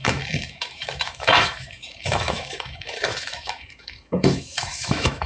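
Tarot cards being pulled and handled on a table: light card rustling with a few sharp taps and clicks, the loudest about one and a half seconds in.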